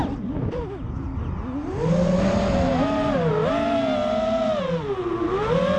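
FPV quadcopter's brushless motors and propellers whining, the pitch rising and falling with the throttle. The pitch climbs, then falls away and goes quieter just before half a second in as the throttle is cut. It comes back up about two seconds in and keeps swinging up and down.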